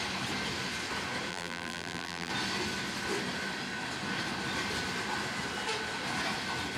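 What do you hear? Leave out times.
Freight train of aluminum coal gondolas rolling past close by: a steady loud rumble of steel wheels on rail with clicking over the joints, and a thin steady high wheel squeal above it.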